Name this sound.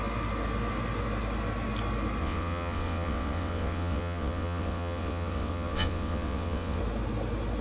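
air conditioner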